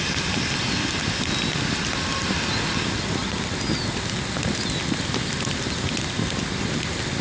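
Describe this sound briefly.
Wood campfire crackling: irregular sharp pops and snaps over a soft, steady hiss of burning.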